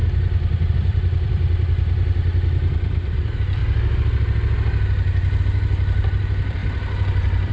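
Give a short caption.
Yamaha Ténéré 700's 689 cc parallel-twin engine running at low, slightly varying revs while the motorcycle is ridden slowly along a rough dirt track.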